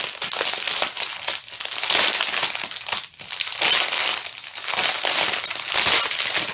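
Plastic packaging crinkling in irregular bursts as small bags of diamond-painting drills are handled, with a short pause about halfway through.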